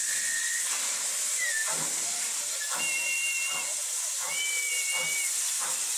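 Steam locomotive hissing steam and starting to pull away, with slow exhaust chuffs about once a second. A few short, high, steady tones sound over it, two of them held for about a second each.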